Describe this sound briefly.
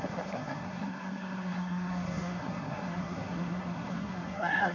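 Steady outdoor hum and noise with a low engine-like drone.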